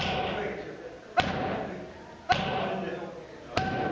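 Boxing gloves smacking into focus mitts: four hard punches about a second apart, each a sharp smack that trails off.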